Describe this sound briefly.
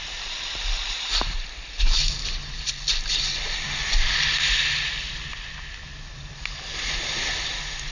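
Wind rumbling on the microphone.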